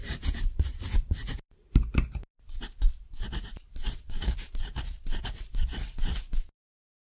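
Pen nib scratching on paper in quick, irregular strokes, as if writing by hand. There are two brief pauses between about one and a half and two and a half seconds in, and the scratching stops abruptly about a second before the end.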